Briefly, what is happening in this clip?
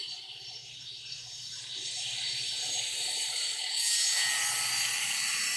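Spindle of a CNC router spinning a small circular saw blade on an angle aggregate head: a steady high-pitched whine.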